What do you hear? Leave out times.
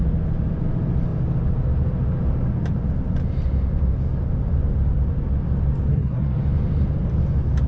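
Volvo FH540 truck driving on the road, heard from the cab: its 13-litre straight-six diesel runs steadily under a bed of road and tyre noise, its pitch shifting a few times as the revs change.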